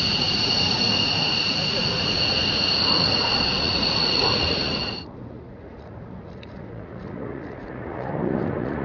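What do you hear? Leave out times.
Jet engine noise of F-22 Raptor fighters flying past.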